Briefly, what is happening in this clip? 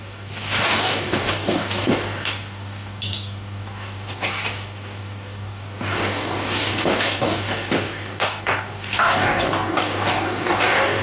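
Hand rivet nut tool squeezed to set a 6 mm steel rivet nut in thin sheet steel: faint creaking and scraping as the nut is pulled up and collapses.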